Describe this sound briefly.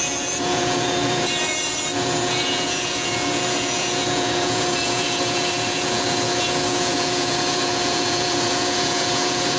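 Foredom flex-shaft rotary tool running steadily with a carbide tooth burr grinding white cedar: a constant motor whine over a dry rasping as the burr cuts the wood.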